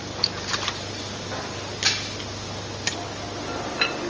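Light metallic clicks and taps of small engine parts being handled and fitted during hand assembly of a Cosworth DFV V8, about seven scattered ticks over a steady low hum that fades near the end.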